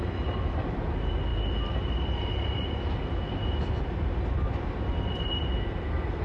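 JR 185 series electric train moving slowly through the station points, its wheels squealing in a thin high tone: one long squeal, then a shorter one, over a steady low rumble.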